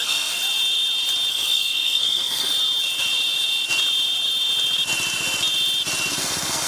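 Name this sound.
whistle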